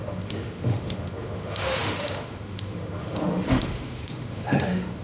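Scissors cutting under the crust of a panettone: faint, scattered snipping clicks, roughly one a second, with soft handling of the dough.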